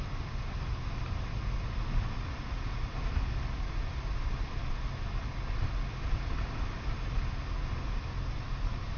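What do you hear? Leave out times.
Kawasaki W800's air-cooled parallel-twin engine pulling away from a standstill.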